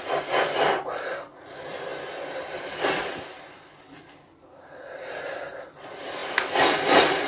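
A woman blowing out through rounded lips in several strong, noisy breaths, each a swell of breathy hiss without voice.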